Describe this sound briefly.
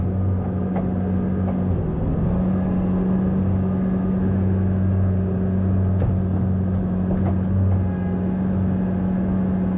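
Skid steer's diesel engine running steadily at working speed, heard close up from the machine, with a few sharp knocks along the way.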